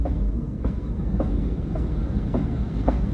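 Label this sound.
train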